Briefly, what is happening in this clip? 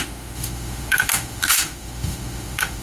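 Sharp clicks of plastic dummy shells being pushed one after another into the tube magazine of a Derya Lion X4 Tactical semiautomatic shotgun through the loading port under the receiver. The clicks come in small groups of two or three, about ten in all.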